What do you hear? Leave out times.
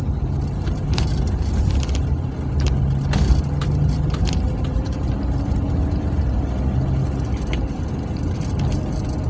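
Car engine and road noise heard from inside the cabin while driving.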